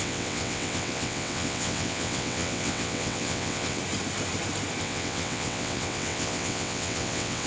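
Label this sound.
sawmill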